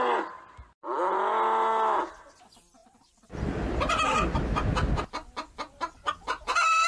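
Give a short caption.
A string of separate animal calls with short gaps between them.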